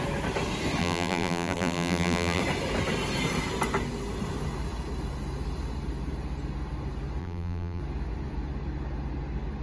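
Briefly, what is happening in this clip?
An express passenger train hauled by an EP2K DC electric locomotive passing at speed.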